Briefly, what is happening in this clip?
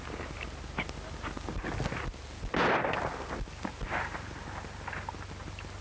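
Gunshots in a western shootout on an old film soundtrack.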